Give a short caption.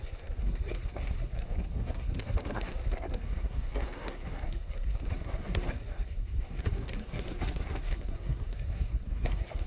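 Mountain bike descending a dirt trail at speed: steady wind rumble on the bike-mounted microphone, tyres running over dirt, and frequent clacks and rattles from the bike as it goes over bumps.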